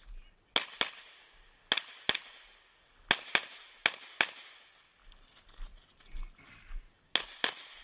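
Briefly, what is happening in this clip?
Glock 9mm pistol fired in rapid pairs and strings of shots, dozens in all, each a sharp crack with a short echo, with brief gaps between strings.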